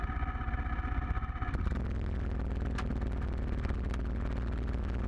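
Small engine running with a steady tone, then changing about two seconds in to a louder, rougher, low run as it is opened up. Two sharp clicks come over it.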